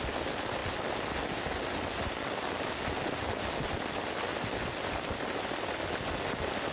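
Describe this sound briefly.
Heavy rain pouring down in a dense, steady hiss.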